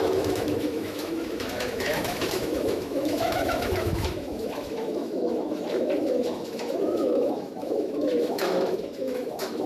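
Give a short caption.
A flock of domestic high-flying pigeons cooing together in a wire-mesh loft: a steady, overlapping chorus of low coos. A few sharp clicks sound now and then.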